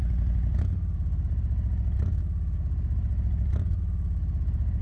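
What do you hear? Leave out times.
Harley-Davidson Road Glide Special (FLTRXS) V-twin running through its twin exhaust pipes, blipped and revved several times between spells of idle; a deep, thick exhaust note.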